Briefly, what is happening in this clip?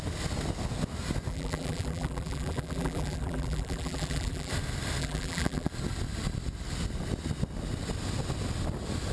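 Motorcycle riding at a steady cruise: the engine runs under a heavy, steady wind rumble on the bike-mounted microphone.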